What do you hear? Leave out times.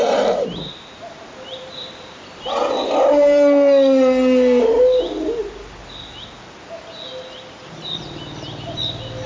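African elephant trumpeting.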